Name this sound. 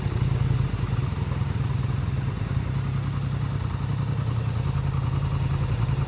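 ATV engine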